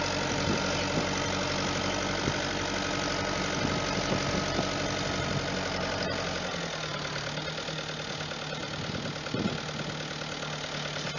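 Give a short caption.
Fiat tractor's diesel engine running steadily while pulling a tined seeding implement through the soil.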